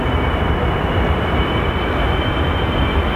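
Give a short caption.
Airbus A330-200F freighter's jet engines on landing.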